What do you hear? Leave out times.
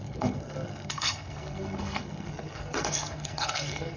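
Steel spoon stirring and scraping a tomato-onion masala in a black frying pan, with irregular metal clinks and scrapes against the pan over some sizzling.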